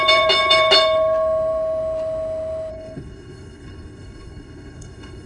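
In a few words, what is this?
bell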